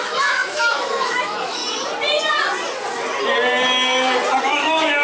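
A large crowd of young children chattering and calling out all at once, with one voice rising above the rest about two-thirds of the way through.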